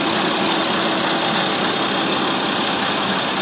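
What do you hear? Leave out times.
Diesel railcar engine idling: a steady, unchanging drone from a Kominato Railway KiHa 200 standing at the platform.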